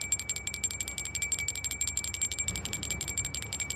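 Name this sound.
jingling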